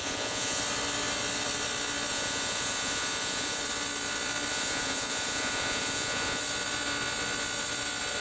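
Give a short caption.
AC TIG welding arc on aluminum: a steady electric buzz with many fixed tones, running at roughly 100 to 150 amps.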